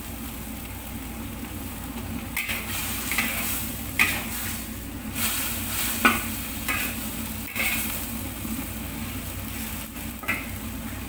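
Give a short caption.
A metal spatula scrapes and clacks against a wok in several short bouts of stirring. Under it runs a steady hiss of vegetables cooking at the boil in a little seasoned water, which is there to soften them.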